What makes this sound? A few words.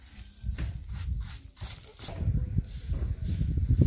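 rooster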